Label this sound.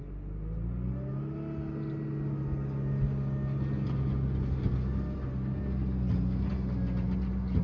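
wheel loader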